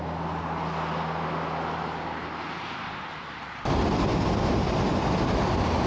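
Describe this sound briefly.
Wind on the microphone over waves at a clifftop above the sea.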